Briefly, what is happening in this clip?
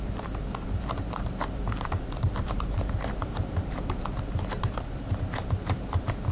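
Typing on a Fold-2000 flexible keyboard, whose rubber-dome membrane keys are sealed inside a soft plastic bag: a fast, uneven, unbroken stream of keystrokes.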